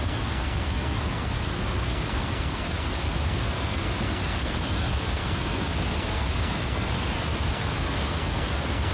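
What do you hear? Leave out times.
Waterfall in heavy flow.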